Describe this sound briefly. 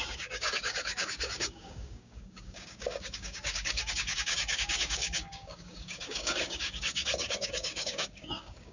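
A brush scrubbing a canvas sneaker with soapy water.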